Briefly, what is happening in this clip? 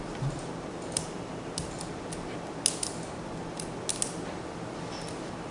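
Small magnetic balls clicking as clusters of a magnetic-ball figure are pulled apart and snapped back together by hand: a dozen or so light, sharp clicks at irregular intervals.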